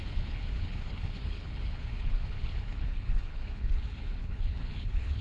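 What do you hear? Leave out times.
Wind rushing over the microphone of a camera riding on a road bike during a fast downhill descent: a loud, steady, deep rumble of buffeting air with a hiss above it.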